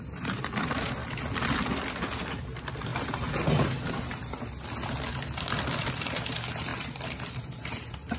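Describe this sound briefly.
Clear plastic wrapping and thin plastic gloves rustling and crinkling as the wrap is pulled off a cylindrical appliance.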